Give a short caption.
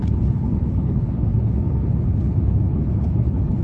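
Airliner cabin noise inside an Airbus A330-200 in flight.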